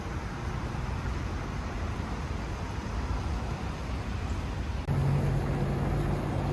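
Outdoor city traffic noise, a steady rush of passing vehicles. About two-thirds of the way in it cuts abruptly to a louder street scene with a steady low engine drone.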